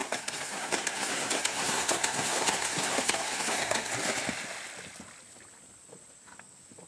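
A horse cantering through shallow water, its hooves splashing hard with a rapid run of strikes. The splashing fades out about five seconds in as the horse leaves the water, leaving only a few faint hoof falls on grass.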